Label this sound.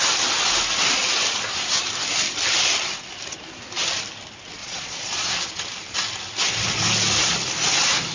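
plastic bag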